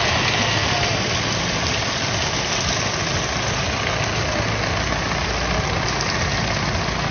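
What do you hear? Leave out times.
Steady rush of flowing stream water.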